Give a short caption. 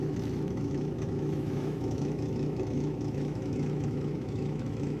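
Ariens Deluxe snow blower's single-cylinder engine running steadily at a constant speed.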